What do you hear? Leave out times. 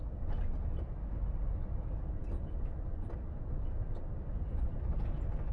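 Volvo FH truck's diesel engine and road noise as a steady low drone, with several short knocks and clatters now and then.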